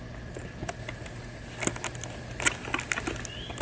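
Handling of sticky tape and a foil-wrapped cardboard cereal box: a few scattered light clicks and crinkles, the sharpest near the end.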